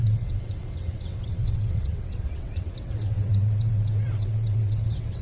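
Outdoor riverside ambience: a steady low rumble under a rapid run of short, high chirps, about four or five a second, with a brief bird-like call about four seconds in.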